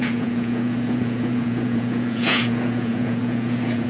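Steady low electrical hum of a room appliance, with one short sniff about two and a half seconds in.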